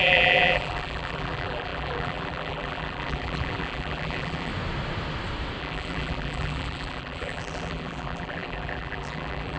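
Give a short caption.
Wind rushing over the microphone of a tandem paraglider flying low along a slope.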